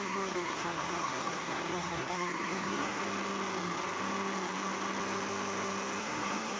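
Electric countertop blender running steadily at speed, churning peach pieces, sugar and milk into a milkshake: a constant motor hum over the whirl of the liquid.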